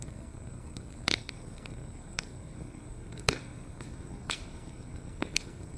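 Burning thatch crackling: about six sharp, irregular pops and cracks over a steady low background noise.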